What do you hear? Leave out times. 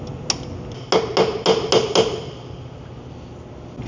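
Scattered light metallic clicks and taps from hand tools and brake parts while fitting pads and the brake line to a brake caliper.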